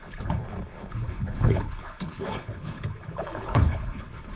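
Water slapping against the hull of a drifting fishing boat, with a few sharp knocks, the loudest about three-quarters of the way through and another just before the end.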